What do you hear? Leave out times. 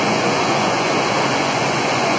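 Steady whooshing hum of wall-mounted electric fans running in a large hall.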